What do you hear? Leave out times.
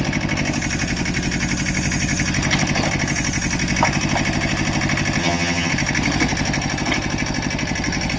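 Iseki TS1610 mini tractor's diesel engine running steadily as its front loader carries and places a stone block.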